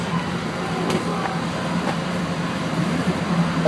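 Steady hum and rush of air from an inflatable bounce house's electric blower fan keeping it inflated.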